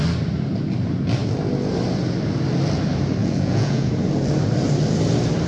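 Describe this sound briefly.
Several racing quads (ATVs) running laps together, their engines revving up and down as they go around the track, echoing in an indoor arena.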